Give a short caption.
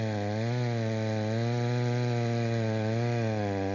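A 52cc two-stroke chainsaw with a 22-inch bar cuts through a large log at full throttle, its pitch dipping and recovering again and again as the chain bites under load.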